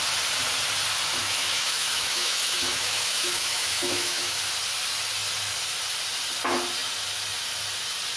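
Water just poured into hot oil in a kadai of frying potatoes and onions, hissing and sizzling as it turns to steam, the hiss slowly dying down. Stirring gives a few light knocks, with one sharper clink of the utensil on the pan about two-thirds of the way through.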